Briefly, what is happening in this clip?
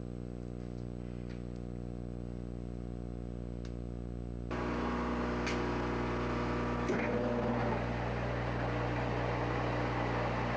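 Engine lathe running with its chuck and workpiece spinning, a steady hum.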